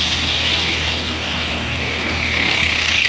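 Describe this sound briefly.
Steady high-pitched trilling of a night chorus over a low steady hum.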